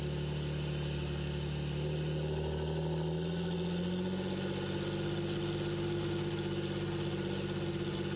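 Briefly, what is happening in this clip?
John Deere 8330 tractor's six-cylinder diesel engine running steadily as the tractor drives across a field.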